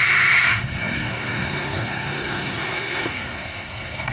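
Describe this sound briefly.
Small electric motors and gearboxes of a Huina toy remote-control excavator whining as it drives its arm, bucket and tracks, in several runs that start and stop.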